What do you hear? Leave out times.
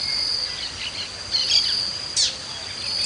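Songbirds singing.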